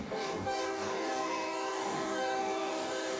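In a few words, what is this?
train horn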